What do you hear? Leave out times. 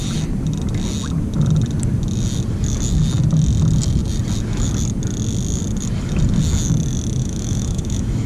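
Fishing reel buzzing in stretches at a high, steady pitch as the hooked shark pulls line from the drag, over a low steady rumble.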